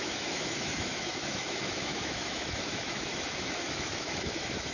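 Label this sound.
river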